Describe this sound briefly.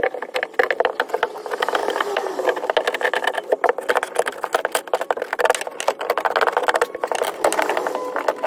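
A steel chisel scraping and gouging rotten wood and bark off a driftwood branch, in uneven bursts of rough scrapes with many sharp clicks and knocks as the blade strikes the wood and bench.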